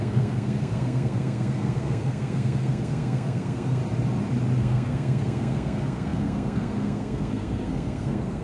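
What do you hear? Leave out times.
MTR M-train electric metro train pulling out of the station and running away along the track behind platform screen doors, with a steady low hum and rolling noise.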